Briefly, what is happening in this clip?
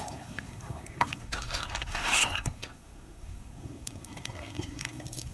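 A wooden spoon stirring soup in a cast-iron pot.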